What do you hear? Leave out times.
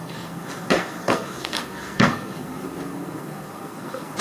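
Basketball bouncing on a paved driveway as it is dribbled.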